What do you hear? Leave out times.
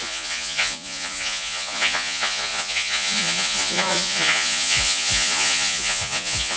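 Panch phoron spices, green chillies and sliced onion sizzling in hot oil in a wok, stirred with a metal spatula scraping the pan.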